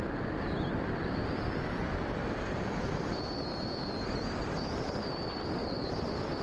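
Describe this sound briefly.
FPV model aircraft's motor and propeller running, heard from the onboard camera: a steady high whine that wavers slightly in pitch with the throttle, over loud rushing wind and propeller noise.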